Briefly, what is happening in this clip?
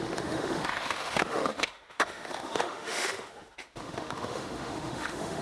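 Skateboard wheels rolling over concrete and paving, a steady rough rumble that breaks off and starts again several times. A few sharp snaps of the board popping and landing are heard along the way.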